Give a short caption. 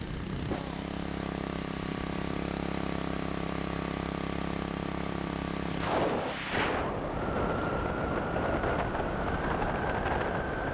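Small single-cylinder mini bike (go bike) engine running under way, with wind rushing over the microphone of the moving bike.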